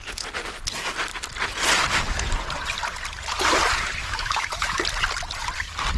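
Small waves washing and trickling over a pebble beach, swelling twice, with scattered clicks of stones being knocked as fish are handled on the pebbles.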